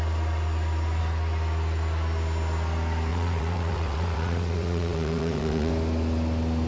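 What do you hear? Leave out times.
Single-engine Cessna's piston engine and propeller droning steadily at takeoff power, heard inside the cabin as a loud, low, even hum.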